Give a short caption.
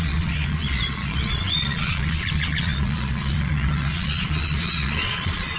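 Birds chirping and calling again and again over a steady low rumble of outdoor background noise.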